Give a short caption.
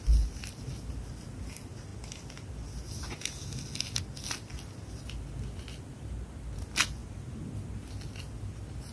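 An orange's peel being torn off by hand, faint: soft tearing and crackling of the rind with a few sharp snaps.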